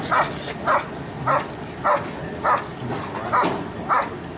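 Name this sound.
dog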